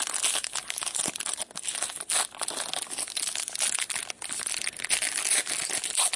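Plastic foil wrapper of a 2016-17 Upper Deck MVP hockey card pack being torn open and crinkled by gloved hands: a dense, crackly crinkling full of small snaps.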